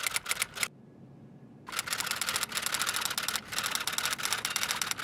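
Typewriter keys clattering in rapid strokes as text is typed out: a short burst, then after about a second a longer run of fast keystrokes that stops abruptly near the end.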